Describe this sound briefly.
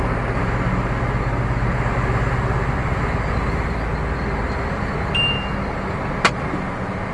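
A car being driven, heard from inside the cabin: steady engine and tyre noise, with the low engine hum changing pitch a few times.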